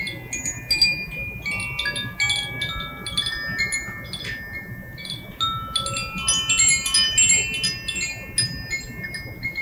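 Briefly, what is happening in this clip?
Two small handheld wind chimes rocked gently by hand, giving a continuous random tinkling of clear, high ringing notes that overlap and sustain.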